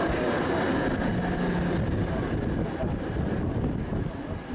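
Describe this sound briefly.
1951 PCC streetcar running along the street, heard from inside the car.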